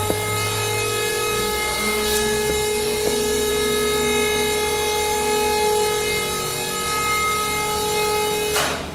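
Electric hydraulic pump motor of a two-post car hoist running with a steady hum as the lift raises the car, stopping near the end.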